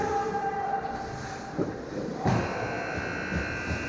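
Ice hockey play heard from the goal: skate blades scraping on the ice under a steady whining hum, with a sharp stick or puck knock about halfway through and a louder one past the middle.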